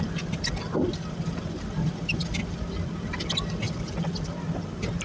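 Kitchen knife paring strips of skin off a zucchini: faint, scattered scrapes and small clicks, with the vegetable handled over a bowl.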